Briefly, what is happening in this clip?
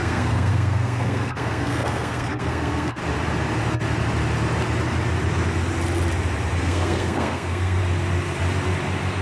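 Diesel engines of a JR West KiHa 189 series limited express railcar running with a steady low hum at the platform.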